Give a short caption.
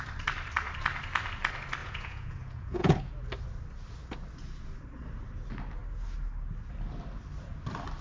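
Padel play: irregular sharp knocks of the ball off paddles.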